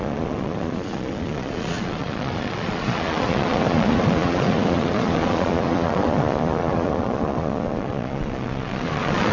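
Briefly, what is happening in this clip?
Heavy storm surf: big waves breaking and rushing.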